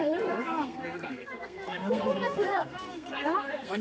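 Several people talking over one another: crowd chatter.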